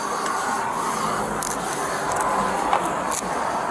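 Steady rustling and scraping noise with a few sharp clicks, as clothing and hands rub against a body camera's microphone during a scuffle at a car door.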